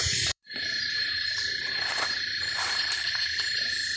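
Insects chirring in a steady chorus: a constant high-pitched drone with a thinner, higher tone above it. The sound cuts out for a moment about half a second in.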